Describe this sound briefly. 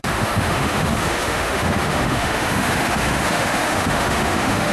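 Shallow sea water washing over a flat rocky shore, with small waves breaking farther out.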